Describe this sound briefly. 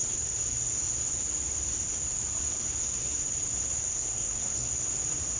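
Steady, high-pitched, unbroken insect chorus over a low rumble.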